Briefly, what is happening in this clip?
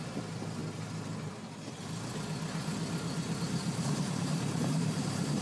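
Buick 401 nailhead V8 of a 1949 Ford F1 truck running under way, heard from inside the cab.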